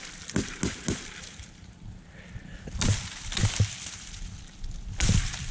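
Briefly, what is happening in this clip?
Kukri machete blade chopping branches off a piece of wood.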